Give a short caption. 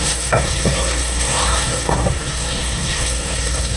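Boneless chicken pieces sizzling in masala in a frying pan while a wooden spatula stirs and scrapes them round, with a couple of sharper knocks of the spatula against the pan.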